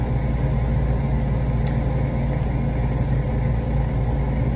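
Window-type air conditioner running: a steady low mechanical hum with a faint whine above it.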